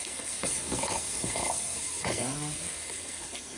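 Water from a garden hose spraying over a horse, with scattered clicks and knocks, the sharpest about two seconds in, followed by a short low vocal sound that falls in pitch.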